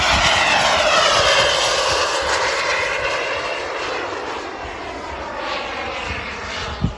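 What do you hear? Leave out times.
Behotec 220 turbine of an RC F-4 Phantom model jet in flight.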